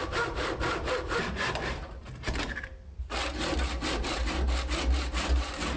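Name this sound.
handsaw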